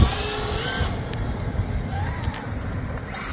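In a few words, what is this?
RC truck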